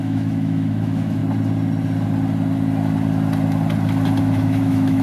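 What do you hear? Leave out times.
Alan Keef No. 54 "Densil", a 10¼-inch gauge miniature diesel locomotive, running steadily as it hauls a passenger train past.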